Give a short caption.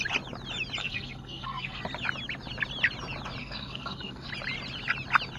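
A flock of chickens clucking and calling, with many short high calls overlapping all the time and a few sharp clicks among them.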